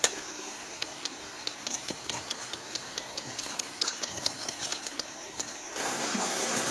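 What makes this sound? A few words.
stream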